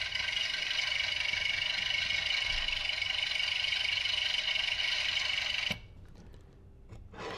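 A small speaker driven by a DF Player Mini MP3 module playing a steady, harsh, hissy buzz with no bass. It cuts off suddenly about five and a half seconds in, as the jumper wires to the Arduino are being handled.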